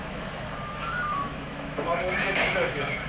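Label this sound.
wheelchair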